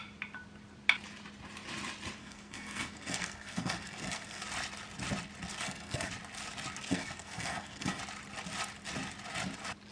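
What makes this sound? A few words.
plastic glove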